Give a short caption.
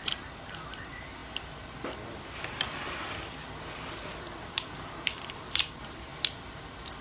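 King crab leg shell being snipped with small scissors and broken apart by hand: scattered sharp clicks and cracks at irregular intervals.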